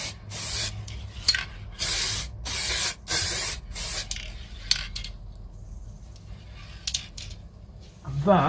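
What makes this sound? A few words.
spray can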